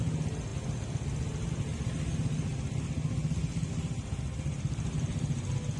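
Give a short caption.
A motor vehicle's engine running steadily, with a constant low hum and noise that stay level throughout.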